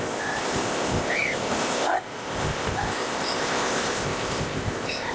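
Ocean surf washing onto the beach with wind on the microphone, steady throughout. A few short high-pitched calls cut through it, the loudest a quick rising squeal a little past one and a half seconds in.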